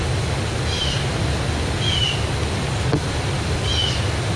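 A bird giving short, high chirps, each falling slightly, repeated about once a second. A single sharp click about two and a half seconds in is the loudest sound.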